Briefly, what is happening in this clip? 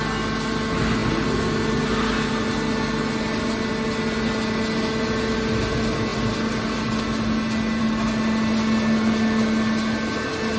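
Industrial machinery running with a steady, even hum.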